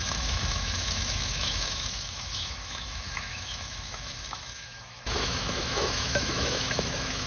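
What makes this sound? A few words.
frying food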